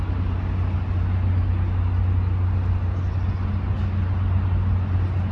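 Steady low rumble with a light hiss: outdoor background noise, with no clear single source.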